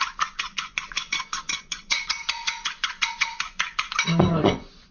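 Egg yolk mixture for hollandaise being beaten fast in a bowl, the utensil clinking against the bowl about six times a second. The beating stops about four seconds in with a brief louder clatter.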